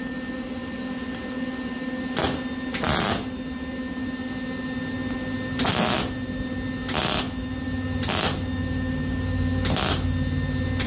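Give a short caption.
Welder laying a series of tack welds on the truck's sheet metal.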